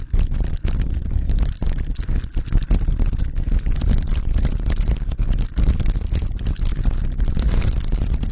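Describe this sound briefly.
Loud, continuous low rumble of wind buffeting the microphone, its level fluctuating rapidly.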